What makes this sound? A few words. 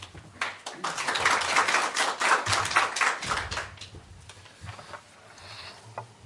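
applause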